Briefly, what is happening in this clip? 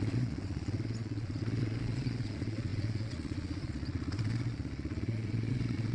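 ATV engine running steadily under way, its pitch wavering a little with the throttle.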